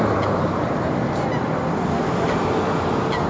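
Steady low engine hum from road traffic or heavy machinery, with a few brief high chirps sweeping downward.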